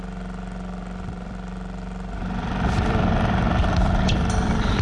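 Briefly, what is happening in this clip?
A boat's engine running with a steady hum.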